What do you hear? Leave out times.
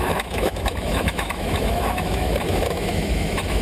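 FRC competition robot driving across the field carpet, its chassis rattling and rumbling, with many sharp knocks. The rumble is picked up through the robot's frame by a camera mounted on it.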